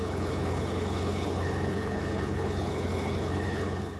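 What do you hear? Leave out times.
LS MT342 tractor's three-cylinder diesel engine running loud and steady while the front loader's hydraulics strain against a full IBC water tote on pallet forks, about 2,775 lb, which it cannot lift.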